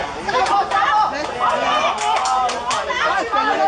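Sideline spectators chattering, several voices talking at once, with a few short sharp clicks about halfway through.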